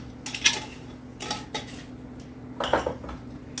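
Light clinks and knocks of a glass salt jar and a pepper shaker being handled and set down in a kitchen, a few scattered through the seconds. A steady low hum runs underneath.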